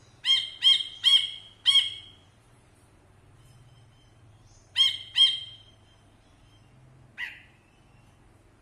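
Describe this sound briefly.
Caged cinereous bulbul (brinji kelabu) calling: loud, short, sharp notes in quick groups of two to four.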